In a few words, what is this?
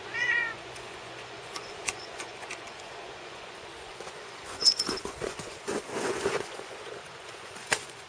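cat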